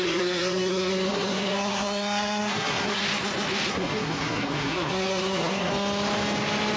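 Kawasaki KX100 two-stroke dirt bike engine pulling hard through the gears. Its pitch climbs in long rising sweeps, drops at a shift right at the start, falls off about two and a half seconds in and climbs again from about four and a half seconds in. Wind rush runs underneath.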